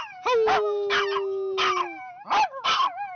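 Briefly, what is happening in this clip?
A Maltese puppy and a larger dog howling together.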